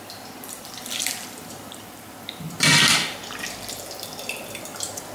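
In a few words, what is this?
pouring water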